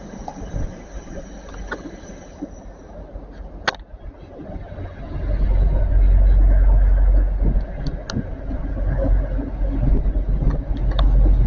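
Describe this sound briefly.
Class 158 diesel multiple unit approaching and running into the station.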